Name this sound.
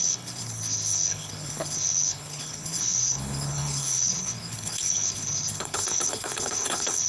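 insects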